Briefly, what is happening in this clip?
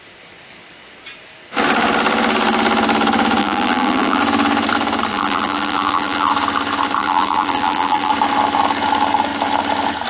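Braun Tassimo pod coffee machine brewing.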